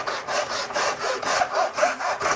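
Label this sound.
hand saw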